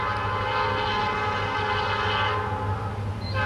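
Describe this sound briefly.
Diesel freight locomotives' air horn sounding in blasts.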